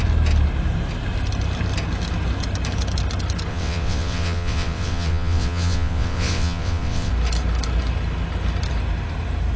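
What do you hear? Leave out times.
Road noise from riding in a moving vehicle.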